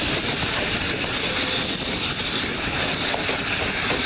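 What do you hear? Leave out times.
Steady running noise of a steam-hauled passenger train heard from an open carriage window: wheels on the rails and carriage rumble.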